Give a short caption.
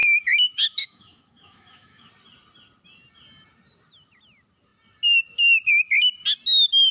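Oriental magpie-robin (kacer) singing.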